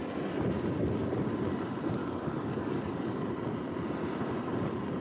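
Steady wind rushing around a tent, heard from inside its vestibule.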